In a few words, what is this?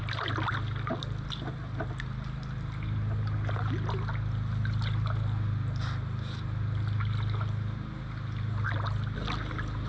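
kayak paddle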